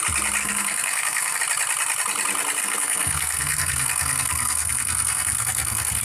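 Small homemade hot-air Stirling engines running, their pistons and crank linkage making a fast, even mechanical clatter that grows louder in the second half.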